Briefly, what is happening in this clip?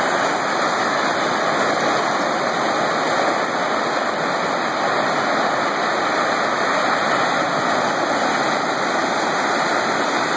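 Small ocean waves breaking and washing on the beach, a continuous, even hiss of surf.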